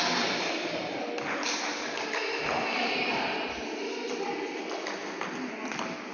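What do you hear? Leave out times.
Table tennis balls being struck and bouncing off tables, many irregular clicks from more than one table at once, echoing in a large hall.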